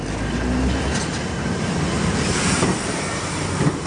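Heritage electric tram passing close by, its wheels rumbling on the rails, heaviest in the first second, with a couple of brief sharp clicks.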